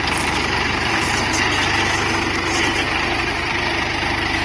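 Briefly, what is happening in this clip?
Tractor diesel engine running steadily under load as its rear-mounted backhoe bucket digs sand, with a few sharp clicks or knocks along the way.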